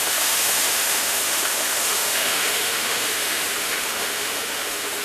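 Hot water pouring in a steady stream into a pan of fried moong dal and spices, splashing and frothing as it fills the pan. It eases off a little toward the end.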